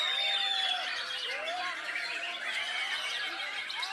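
Many white-rumped shamas singing at once, a dense, steady tangle of loud overlapping whistles and pitch glides. One long high whistle stands out in the first second.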